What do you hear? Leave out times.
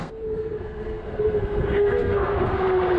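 Jet aircraft flying past.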